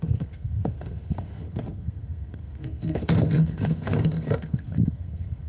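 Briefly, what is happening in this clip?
Corrugated plastic hose being handled and pulled out of a cardboard box.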